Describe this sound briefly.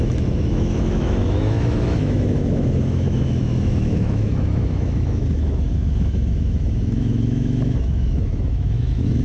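KTM 950 Super Enduro R's V-twin engine pulling hard on a dirt trail, its revs rising and falling with throttle and gear changes.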